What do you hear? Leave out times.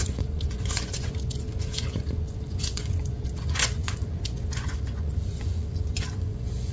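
A tortoise biting and tearing at its food.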